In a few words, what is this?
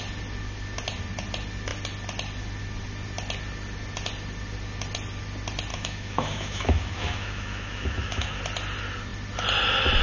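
computer mouse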